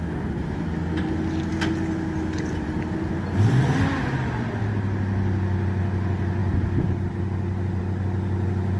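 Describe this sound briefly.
Rebuilt 1942 Universal Carrier Mk I*'s Ford flathead V8 engine running steadily.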